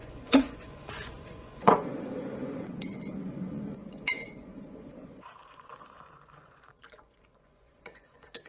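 A cup of coffee being made in a ceramic mug: a few knocks and ringing clinks of the mug and teaspoon, hot water poured from a kettle into the mug through the middle, then a teaspoon stirring, clinking quickly against the mug in the last couple of seconds.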